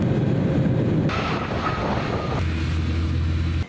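Jet airliner engine noise heard inside the cabin: a loud, steady rushing drone. It shifts about a second in and again about halfway through, where a deep low hum comes in, and it cuts off just before the end.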